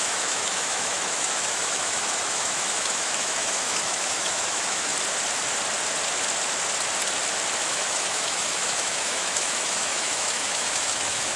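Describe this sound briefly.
Heavy rain falling steadily on wet ground and standing water, an even downpour with a few faint louder ticks.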